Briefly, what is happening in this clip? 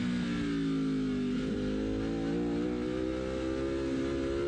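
Ducati Panigale V4 superbike engine at full race pace on track. Revs climb hard through the gears and drop sharply several times on braking and downshifts.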